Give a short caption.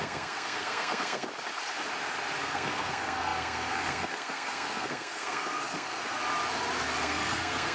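Shantui DH17C2 crawler bulldozer's diesel engine running steadily under load as it pushes soil, with the clanking and rattling of its steel tracks and blade.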